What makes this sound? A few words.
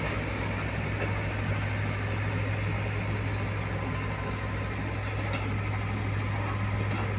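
bulldozer engine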